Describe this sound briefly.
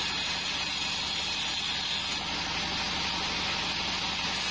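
Vertical bandsaw mill running steadily as a thin Bayur log is fed through the blade, a continuous machine hum under the hiss of the cut.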